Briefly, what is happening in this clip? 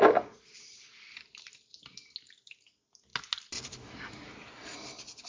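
Kitchen food-preparation sounds.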